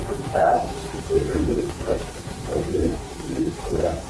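A student's voice asking a question from the audience, faint and distant, picked up off the lecturer's microphone in a lecture hall.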